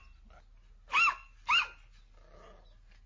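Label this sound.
dog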